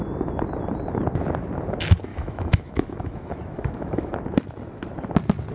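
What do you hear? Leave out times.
Aerial fireworks display: a continuous stream of shell bursts with many sharp bangs and dense crackling between them.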